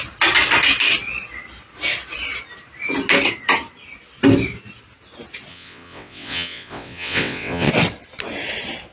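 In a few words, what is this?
jointer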